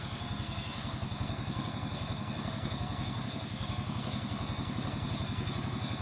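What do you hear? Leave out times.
Engine-driven sawmill band saw running steadily while a log on the carriage is pushed through the blade.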